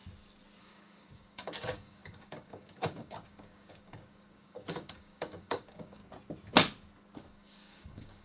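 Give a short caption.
Hard plastic toy parts being handled and set down: a scattered series of clicks and knocks.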